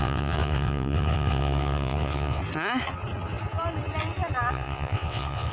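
Small motorcycle engine running under steady throttle, then dropping to a lower, uneven putter about two seconds in as the throttle is eased.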